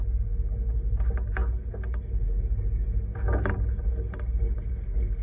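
Truck driving slowly, heard from its loaded bed as a steady low rumble, with a few clanks and rattles of the scrap steel load shifting, about one and a half and three and a half seconds in.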